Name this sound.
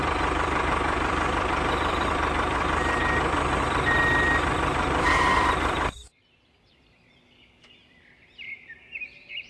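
motor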